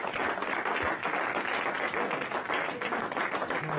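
A roomful of people applauding, many hands clapping at once without a break. A short voice is heard about three and a half seconds in.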